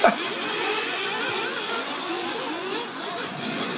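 Several 1/8-scale nitro RC buggies' small two-stroke glow engines buzzing in the race. Their whines overlap and rise and fall in pitch as the cars accelerate and back off.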